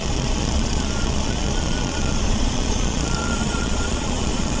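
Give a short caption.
Steady low rumble of road traffic and idling cars waiting in a stopped queue. A faint, thin, wavering tone comes and goes above it.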